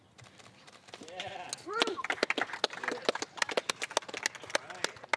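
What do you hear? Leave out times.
A few people clapping.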